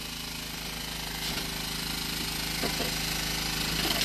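Engine running steadily with a fast, even pulsing beat, growing slightly louder.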